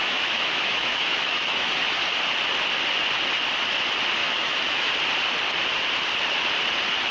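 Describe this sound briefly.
Steady rush of the Brooks River running over rocks and rapids, an even hiss of water with no change.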